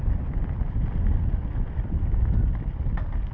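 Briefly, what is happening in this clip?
Wind buffeting the camera microphone of a mountain bike on a fast downhill run, over the rumble of knobby tyres on a leaf-covered dirt trail, with scattered clicks and knocks of the bike rattling over bumps.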